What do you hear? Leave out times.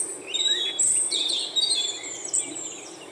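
A chorus of several songbirds chirping and singing: dense, overlapping short high calls and trills over a steady low background noise.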